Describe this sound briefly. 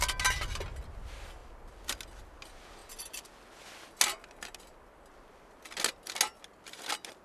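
Firebox folding metal camp stove being unfolded and put together by hand: its hinged panels clink, click and scrape.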